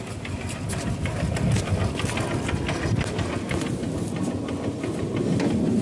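Motorcycle engine idling steadily, with a sharp click a little after the middle.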